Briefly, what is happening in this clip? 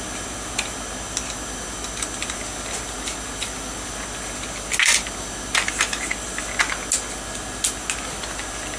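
Light clicks and ticks of a hex key and screwdriver working metal bolts into a 3D-printed PLA block, over a steady faint hiss.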